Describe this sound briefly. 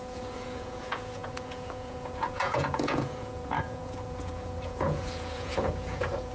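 Scattered clicks and light knocks of cable plugs being handled and pushed into the ports of a security-camera NVR box, over a faint steady hum.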